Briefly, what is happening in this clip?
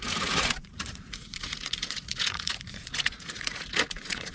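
A block of cheese being cut.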